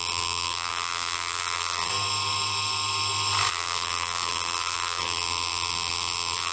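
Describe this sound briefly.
Electric bench polishing motor running steadily, spinning a cone of 600-grit sandpaper on its tapered spindle.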